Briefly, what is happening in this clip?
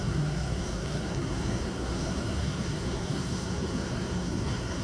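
Steady low background rumble, like distant engine drone.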